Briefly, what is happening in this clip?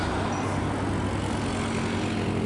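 Tour coach diesel engines running through a bend, a steady drone.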